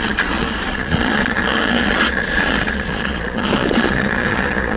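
Cat rubbing its head and fur against the camera lens: irregular brushing and scraping handling noise on the camera, with a few faint knocks.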